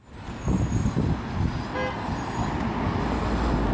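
NovaBus LFS Hybrid city bus running in street traffic, a low rumble that grows steadier as it comes closer. A brief horn toot about two seconds in.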